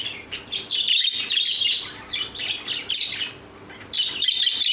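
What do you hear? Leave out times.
A flock of caged budgerigars chirping and warbling, a dense stream of quick high chirps with a couple of brief lulls.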